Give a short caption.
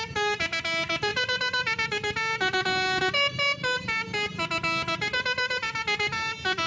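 A tour bus's basuri telolet horn set playing a fast tune of many short notes, several horn tones sounding together.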